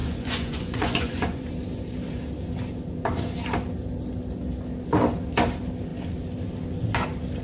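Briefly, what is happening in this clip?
A cooking utensil stirring a vegetable stir-fry in a pan.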